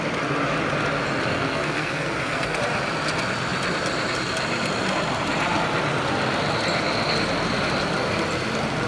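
Märklin H0 model steam locomotive hauling a train of coal hopper wagons past, with a steady rolling rumble of wheels on track.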